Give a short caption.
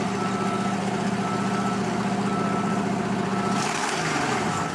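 A big engine idling steadily.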